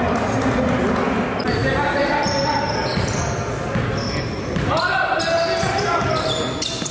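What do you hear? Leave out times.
A basketball bouncing on a hardwood gym floor amid continuous voices of players and onlookers, echoing in a large hall.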